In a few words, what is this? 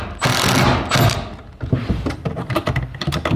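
cordless drill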